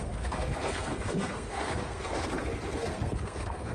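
Water splashing and slapping against the hull of a Springbank 15 sailing dinghy under way, in irregular splashes with one louder slap about one and a half seconds in. Wind noise rumbles on the microphone throughout.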